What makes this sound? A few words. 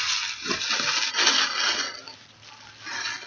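tissue paper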